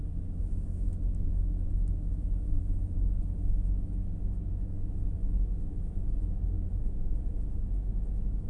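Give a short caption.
Car driving on a paved road, heard from inside the cabin: a steady low rumble of engine and tyres, with a few faint clicks.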